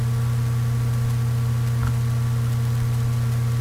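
Steady low electrical hum with a few fainter higher tones over constant hiss, from a computer microphone recording with its noise suppression switched off. A faint click about two seconds in.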